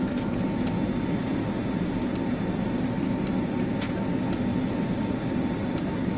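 Steady low rumble of a Boeing 767-300ER's jet engines at taxi power, heard inside the cabin from a window seat.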